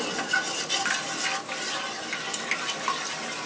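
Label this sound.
kitchen utensils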